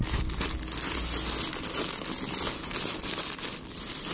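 Plastic courier bag crinkling and rustling as hands pull it open and handle the plastic-wrapped bedsheet pack inside, a continuous crackle of many small clicks.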